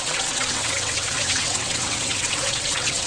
Rue de Pourrenque, Fenouillet, France - passage of ecluse
passage of ecluse, water drop
Captation ZOOMH6